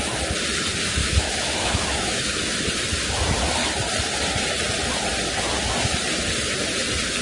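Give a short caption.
Waterfall running.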